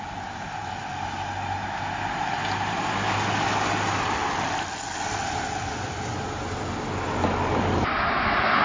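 A large group of racing bicycles rides past with a swelling hiss of tyres and rushing air. After a sudden cut, a Volkswagen Passat drives up toward the microphone and is loudest near the end.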